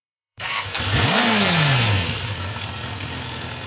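A single engine rev starting about half a second in. The pitch climbs for under a second, then falls back over the next second while the sound slowly fades.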